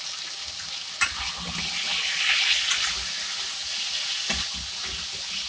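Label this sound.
frying food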